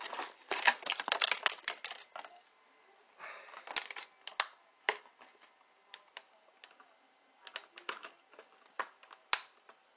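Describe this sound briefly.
Clear plastic packaging being handled.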